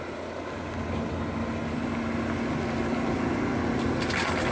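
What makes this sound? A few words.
excavator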